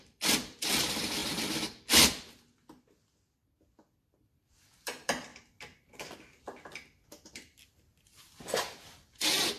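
Cordless impact driver run in short bursts and one longer run of about a second, driving screws into an ATV's plastic inner fender, with scattered light clicks of handling in the quieter middle.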